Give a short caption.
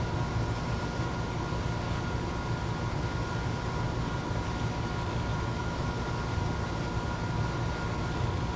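Fan running steadily: an even whooshing noise with a low hum underneath and a couple of steady whining tones, unchanging throughout.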